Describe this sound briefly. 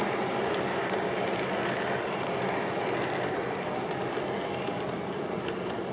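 Model train cars on an O-gauge three-rail layout rolling past, a steady rumble of wheels on track with scattered sharp clicks. It slowly fades as the last car goes by.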